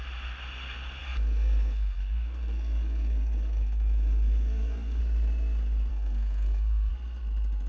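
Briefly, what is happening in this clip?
KTM 250 EXC two-stroke enduro engine running under way on a dirt trail, revving up in pitch several times as the throttle opens, over heavy wind rumble on the microphone.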